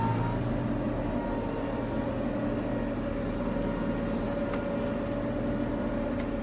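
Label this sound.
combine engine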